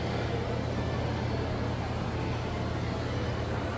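Steady background noise of a shopping mall atrium: a constant low hum under an even wash of general room noise.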